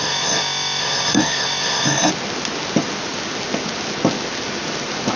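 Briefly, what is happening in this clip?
A few scattered light clicks and taps.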